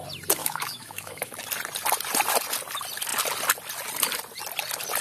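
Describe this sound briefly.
A hand sloshing a plastic toy truck through a tub of thick muddy water, with irregular splashes and drips.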